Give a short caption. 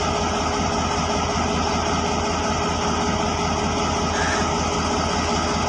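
GMCU-15 diesel-electric locomotive's engine idling steadily, with a constant low, fast throb and a steady whine over it.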